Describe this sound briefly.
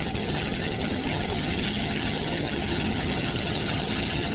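Offshore racing boats' big V8 inboard engines idling, a steady, dense rumble that neither revs up nor dies down.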